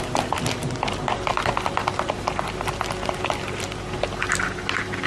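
Applicator brush stirring permanent hair-dye cream in a plastic mixing tray: irregular soft clicks and taps, several a second, as the brush knocks and scrapes against the tray.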